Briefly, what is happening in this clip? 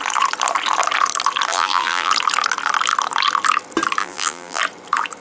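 Coffee being poured into a mug holding a sugar cube and a spoon.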